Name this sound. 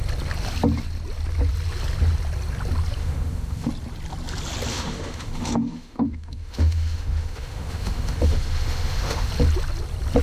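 wind noise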